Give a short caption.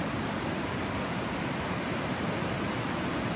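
Ocean surf washing onto a sandy beach: a steady rushing noise with no distinct wave crashes.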